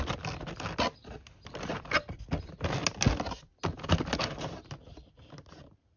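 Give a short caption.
Rustling, tapping and clattering of cardboard packaging and boxed cosmetics being handled in a cardboard mailer box, in quick irregular clicks.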